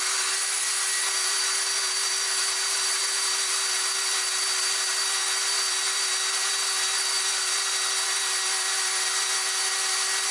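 Cordless drill boring into a hardened, damaged cylinder head bolt to drill it out. The drill starts with a quick rise in pitch, then runs at a steady speed, a constant whine over the hiss of the bit cutting metal.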